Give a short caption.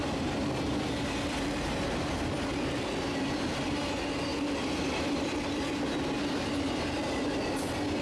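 Norfolk Southern freight train passing close by.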